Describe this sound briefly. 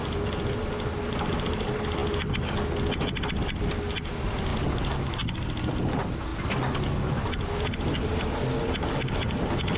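Suzuki Carry mini truck driving over rough pasture: engine running under a steady low rumble, thick with rattles and bumps, and wind on the microphone.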